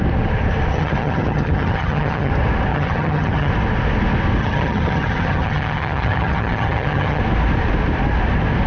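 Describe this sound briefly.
Wind rushing over a bike-mounted GoPro's microphone at race speed: a steady, loud low rumble that holds without a break.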